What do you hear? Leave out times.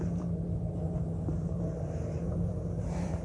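A motor running steadily, a low rumble with a constant hum.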